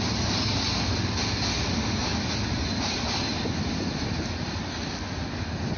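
Freight train of rail tank wagons rolling past on the track, a steady rumble of wheels on rails that fades slightly as the train draws away.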